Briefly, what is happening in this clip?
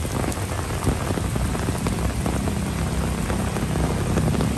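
Steady rain falling on wet paving, grass and trees.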